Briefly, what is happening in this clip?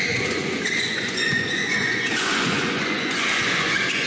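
Badminton rally on an indoor court: shoes squeaking in short, repeated squeals on the court mat, with thuds of footwork and racket hits on the shuttlecock.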